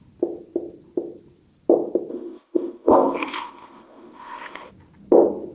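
Marker knocking against a whiteboard while writing: a string of about eight short, hollow knocks, the two loudest about three seconds in and near the end, with faint marker scratches between.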